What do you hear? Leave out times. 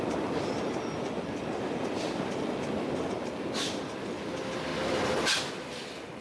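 Wind rushing over a phone's microphone on a fast bicycle descent.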